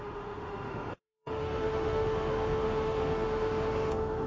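Motorboat engine running steadily underway, with water and wind noise. The sound drops out briefly about a second in and comes back louder, with a steady droning tone.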